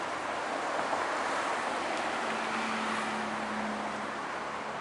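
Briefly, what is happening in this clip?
Road traffic going past: a steady wash of tyre and engine noise that swells and fades several times as vehicles pass.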